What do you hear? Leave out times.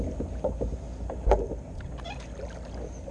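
A spotted seatrout being landed in a plastic sit-on-top kayak.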